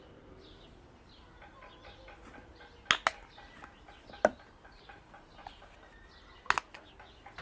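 A handful of sharp clicks and knocks of kitchen utensils against a bowl as mustard is added to the topping: two close together about two and a half seconds in, another a second later, and a double knock near the end. Faint bird calls can be heard behind them.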